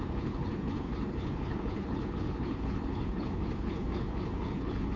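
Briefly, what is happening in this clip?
Diesel locomotive engine idling steadily, a continuous heavy rumble that holds even throughout.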